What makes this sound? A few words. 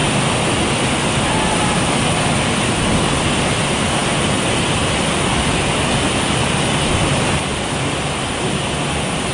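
labeling machine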